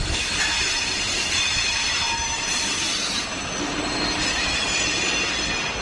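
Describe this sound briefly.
Two EMD diesel locomotives, Escanaba & Lake Superior SD40-2 503 leading GP38 402, running light as they approach and pass close by: a steady engine rumble with high, steady wheel-on-rail squeal over it.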